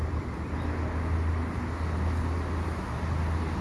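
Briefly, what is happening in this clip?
Steady low outdoor rumble.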